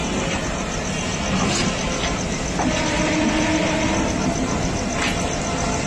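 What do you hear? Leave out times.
Bangladesh Railway intercity passenger coaches rolling slowly past: a steady low rumble, broken by a few sharp, irregular clacks of wheels over rail joints.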